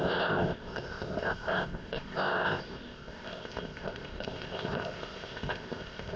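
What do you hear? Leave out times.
Stand-up paddleboard paddle strokes.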